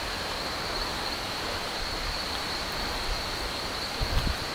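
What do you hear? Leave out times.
Steady high-pitched insect drone, one unbroken tone, over a soft even hiss of forest background.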